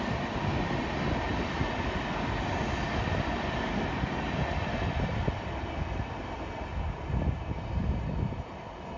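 A passenger train's coaches running on the rails, a steady rumble of wheels and bogies that slowly fades in the second half as the last coach pulls away.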